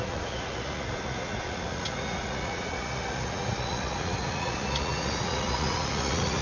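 Boeing 737-200's Pratt & Whitney JT8D turbofans spooling up, heard from inside the cockpit: a steady low rumble with a thin whine that climbs slowly in pitch and grows louder as thrust is advanced for the takeoff roll. A few faint clicks sound over it.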